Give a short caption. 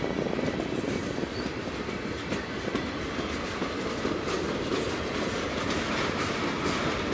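Cars of a mixed freight train (tank cars, boxcars and covered hoppers) rolling past at trackside.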